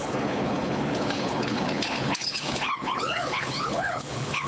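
Young puppies yipping and whining in short cries that rise and fall, several overlapping, starting about halfway through, over a steady background noise.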